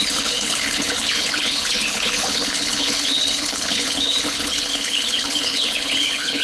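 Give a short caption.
Birds chirping throughout.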